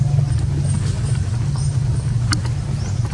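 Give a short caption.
Outdoor ambience.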